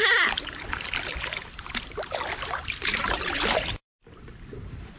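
Kayak paddling on slow river water: paddle blades dipping and dripping, with a short high child's call at the very start. About four seconds in the sound drops out for a moment, then returns as a steady water hiss with a faint high whine.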